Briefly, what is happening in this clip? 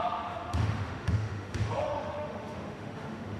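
Basketball bouncing repeatedly on a wooden gym floor during a pickup game, with short high sneaker squeaks and players shouting to each other a few times, echoing in a large hall.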